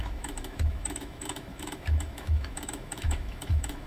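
Computer keyboard keys and mouse buttons clicking in irregular short runs while working in 3D modelling software.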